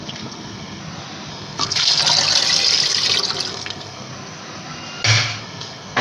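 Thin yogurt and gram-flour batter poured in a stream into a metal pot of curry base for about two seconds, followed by two sharp knocks of a wooden spatula against the pot.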